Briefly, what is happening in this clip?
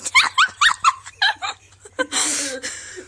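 Boxer dog vocalising.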